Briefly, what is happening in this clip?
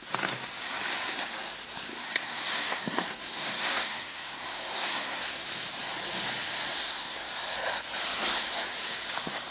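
Fingernails scratching and tapping on fabric-covered objects, a soft floral pouch and a framed clutch purse: a steady scratchy rustle broken by many small sharp taps and scrapes.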